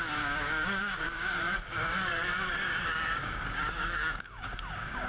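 Yamaha YZ125 single-cylinder two-stroke motocross engine running hard, its pitch rising and falling repeatedly as the throttle is worked, with a brief drop about four and a half seconds in.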